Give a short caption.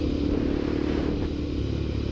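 Motorcycle engine running continuously as the bike rides along a dirt road, its note rising and falling a few times with the throttle, over a steady low rumble. Occasional short knocks and clatter come from the bike jolting over the rough, rutted surface.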